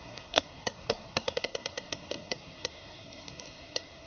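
Campfire crackling: a run of sharp, irregular pops and clicks, thickest in the first three seconds and then thinning out.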